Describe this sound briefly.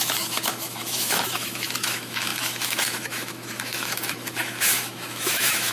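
Paper pages of a handmade junk journal being turned and handled, with irregular rustling and crinkling.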